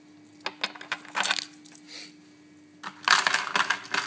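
Small hard polymer clay charms clicking and clattering as they are handled and set down: a few light clicks about a second in, then a busier rattle of knocks about three seconds in.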